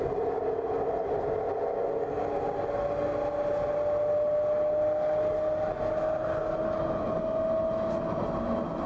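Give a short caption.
Alstom Citadis tram heard from inside the driver's cab.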